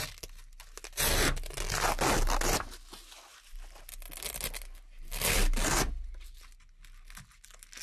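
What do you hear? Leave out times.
Round hook-and-loop (Velcro) patches being peeled off a board one after another, each making a ripping tear.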